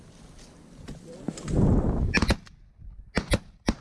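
A volley of shotgun fire at ducks flying over the blind: five sharp shots in about a second and a half, in two quick pairs and then one more. A low rumble of movement in the blind comes just before the first shot.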